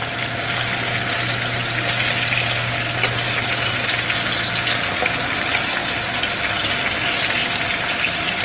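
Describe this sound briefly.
Crumb-coated chicken strips sizzling and crackling in hot oil in a frying pan, growing a little louder as they fry. In the later part a metal utensil turning the pieces adds sharper clicks and scrapes against the pan.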